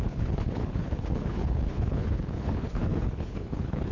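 Low, uneven rumbling noise on the microphone, with no clear events.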